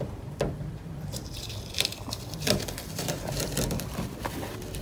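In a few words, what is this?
tape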